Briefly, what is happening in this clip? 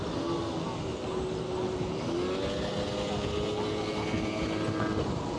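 Wind and road noise from riding a bicycle in a group, with the pitched hum of a nearby small motor vehicle's motor.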